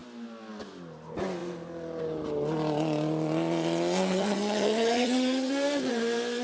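Race car engine at a hillclimb hairpin: the revs fall as it slows into the bend, then climb steadily and loudly as it accelerates out. There is one quick gear change about six seconds in, then the revs rise again before the sound cuts off abruptly near the end.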